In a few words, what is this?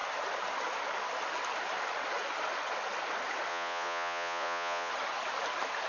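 stream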